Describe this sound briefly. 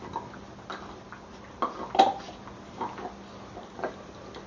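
Two dogs gnawing and tugging at a deer antler: irregular hard clicks and knocks of teeth against the antler, scattered unevenly.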